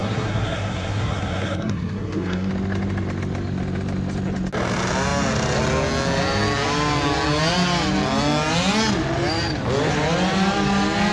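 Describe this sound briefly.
Motorcycle and scooter engines revving up and down in traffic.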